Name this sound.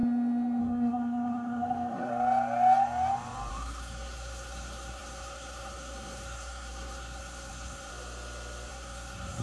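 bench grinder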